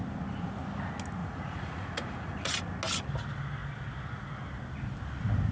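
A metal spoon clicking and scraping against a metal pot while the stew is being eaten: a handful of sharp clicks in the middle, over a steady outdoor hiss.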